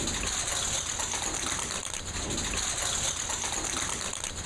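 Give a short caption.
A papillon's and a miniature schnauzer's claws clicking rapidly and irregularly on a parquet wood floor as the dogs run.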